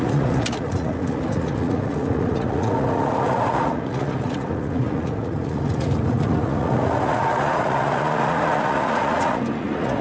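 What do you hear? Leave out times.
Toyota GR Yaris rally car's turbocharged three-cylinder engine, heard from inside the cabin, pulling hard under acceleration; the revs climb and drop again and again at gear changes and lifts.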